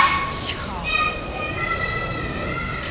Morasko Nature Reserve - top of the hill
recorded on the top of Moraska hill. It's the highest point in the Poznan area at 153m. Some winter ambience, family approaching and sledding down the hill. (dony d50)